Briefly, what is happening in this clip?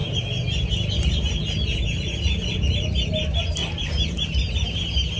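Many chicks peeping in a continuous high-pitched chatter.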